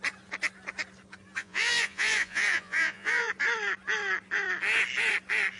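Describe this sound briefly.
Recorded calls of whistling ducks: rapid runs of high, whistled notes from several birds, over a steady low hum.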